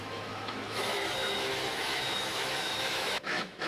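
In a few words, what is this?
machine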